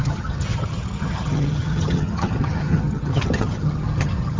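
Fishing boat on the water: a low steady rumble and hum from the boat's motor, with wind on the microphone, water sloshing and a few faint clicks.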